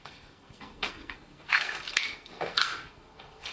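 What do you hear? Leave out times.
Footsteps on a debris-strewn floor or stairs.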